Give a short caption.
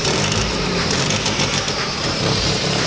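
VW Lupo's swapped-in 1.8-litre turbo four-cylinder engine running with a fast, rattly pulse, a sign of defective fuel injectors.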